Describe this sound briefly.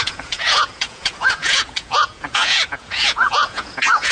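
Recorded black-crowned night heron calls played back as a trapping lure.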